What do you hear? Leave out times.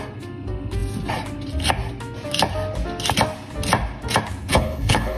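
Chef's knife chopping spring onions on a wooden cutting board.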